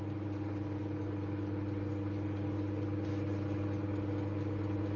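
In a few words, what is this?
microwave oven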